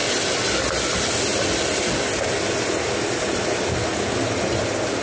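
Finely chopped onion sizzling in hot mustard oil in a pressure cooker, stirred now and then with a wooden spatula: a steady frying hiss that slowly eases, with a couple of light knocks of the spatula.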